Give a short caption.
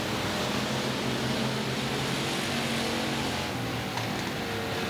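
Engines of Factory Stock dirt-track race cars running steadily as they circle the oval, their note drifting slightly up and down.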